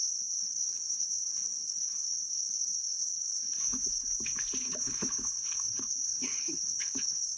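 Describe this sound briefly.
A steady, high-pitched chorus of insects that holds one pitch without a break.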